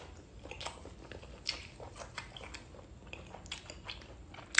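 Close-up chewing of a mouthful of grilled balut egg: soft wet mouth clicks and smacks. Near the end comes one sharper crunch as a slice of raw red bell pepper is bitten into.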